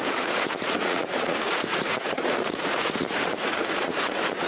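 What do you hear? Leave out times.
Consumer firework battery (cake) firing nonstop: starting suddenly, a dense, rapid, continuous crackle of shots and bursting crackling stars, with no let-up.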